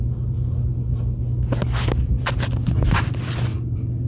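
Paper rustling and crinkling close to the microphone as it is handled, with a run of sharp clicks and scrapes from about one and a half seconds in, over a low steady hum.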